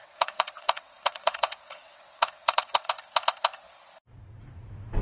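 Piezo gas igniter of an Electrolux 3-way camper fridge clicking rapidly, several sharp clicks a second, as the fridge's gas burner is lit. The clicking stops about four seconds in, and a low rumble and a bump of handling follow.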